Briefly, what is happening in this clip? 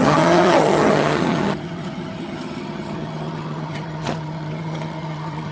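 Sports car engine revved hard in three bursts, its pitch sweeping up and falling back each time.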